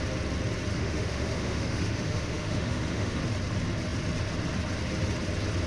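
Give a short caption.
Steady road and engine noise inside a Ford Focus cabin cruising at highway speed.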